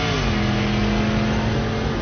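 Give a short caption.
Mercedes E55 AMG wagon's supercharged V8 accelerating hard, heard from inside the cabin.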